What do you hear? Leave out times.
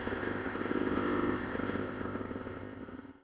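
ATV engine running steadily under way on a dirt trail, the engine note easing off briefly a few times.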